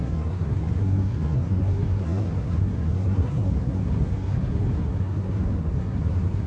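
Motorboat engine running steadily underway, a low even drone, with wind buffeting the microphone.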